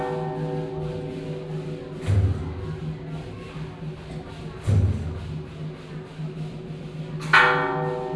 Inside the temple drums and bells, Traditional Festivals, Mazu (goddess), Binaural recordings, Zoom H6+ Soundman OKM II